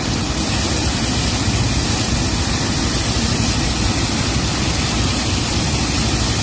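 Steady rushing of flowing stream water, an even hiss with no distinct splashes or knocks.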